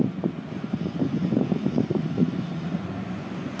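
A pickup truck driving past on the street, its engine and tyres loudest early and fading away, with wind gusting on the microphone.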